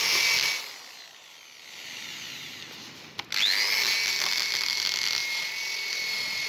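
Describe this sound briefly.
Electric drill spinning an abrasive flap wheel against the steel of an old adjustable wrench, sanding off rust.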